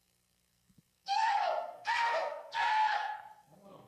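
A man's loud, high-pitched war whoop through the microphone: three whooping yells in quick succession, starting about a second in.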